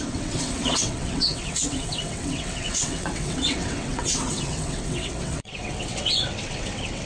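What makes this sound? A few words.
frying food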